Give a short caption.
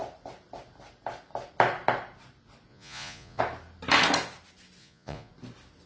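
Knife cutting a rope of potato gnocchi dough on a wooden board.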